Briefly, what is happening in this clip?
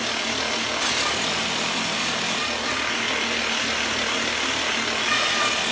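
Hydraulic rock drilling rig's boom-mounted drill boring into a rock face: a loud, steady drilling noise.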